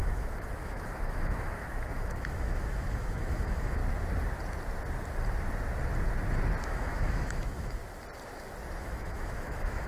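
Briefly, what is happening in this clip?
Gusting wind in a snowstorm buffeting the microphone: a loud, low rumbling rush that swells and eases in gusts.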